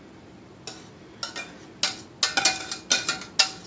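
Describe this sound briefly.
A metal utensil scraping and clinking inside a metal saucepan in a quick run of short, ringing strokes, with a short pause before the last few. It is the last of the thick white sauce being scraped out of the pan over the enchiladas.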